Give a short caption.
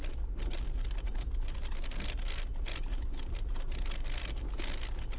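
Jeep driving over a rough dirt track: a steady low rumble of tyres and drivetrain, with frequent small knocks and rattles as it rides over stones and ruts.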